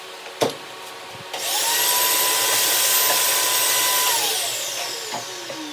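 Vacuum cleaner switched on about one and a half seconds in, sucking up sawdust and chips from a freshly drilled guitar neck. It runs with a steady whine for under three seconds, then is switched off and winds down with falling pitch. A single sharp knock comes about half a second in.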